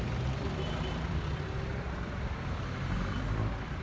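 City street traffic noise: a motor vehicle engine running with a steady low hum, over the general road noise of passing traffic.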